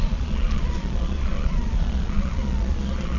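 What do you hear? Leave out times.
Pulsatile tinnitus heard from inside the ear, recorded through a phone microphone held against it.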